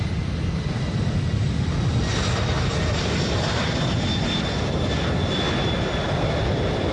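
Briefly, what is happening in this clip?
Lockheed C-5 Galaxy's four turbofan engines at takeoff thrust.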